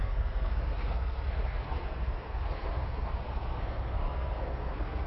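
Steady rush of flowing river water, with a low wind rumble on the microphone.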